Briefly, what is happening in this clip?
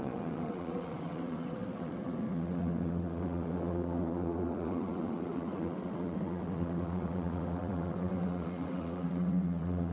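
British Rail Class 180 diesel multiple unit pulling away.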